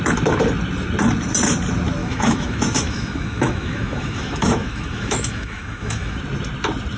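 A series of irregular sharp clicks and knocks, about ten in all, the loudest at the very start and a few more spaced a second or two apart, over a low steady background hum.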